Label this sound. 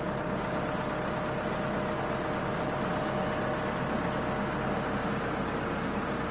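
telehandler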